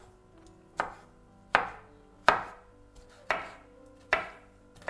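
Kitchen knife chopping salted cucumbers into small cubes on a wooden cutting board. About seven sharp chops come roughly a second apart.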